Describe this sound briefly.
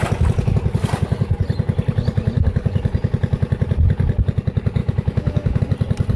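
A small engine running steadily with a fast, even beat.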